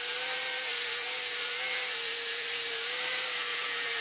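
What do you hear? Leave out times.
Angle grinder with a sanding disc running steadily against the steel of a rusty axe head, stripping rust: a motor whine over the hiss of abrasive on metal.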